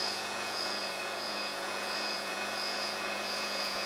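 A motor-driven shop machine or power tool running steadily: a low hum under a high whine that pulses about once every 0.7 seconds.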